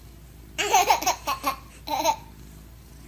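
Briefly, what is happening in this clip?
A baby laughing in several short bursts of giggles, with pauses between them.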